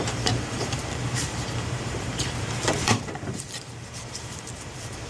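Small hard-plastic clicks as the battery cover and body of a keychain LED micro-light are handled and pressed together, with one sharper snap about three seconds in, over a faint steady hum.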